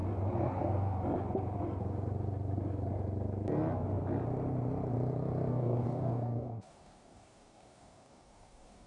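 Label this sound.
motorcycle engine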